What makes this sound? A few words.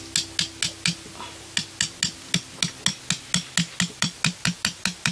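hammer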